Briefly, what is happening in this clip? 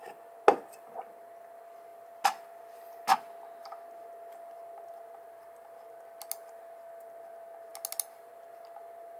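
Computer mouse buttons clicking, sparse and irregular.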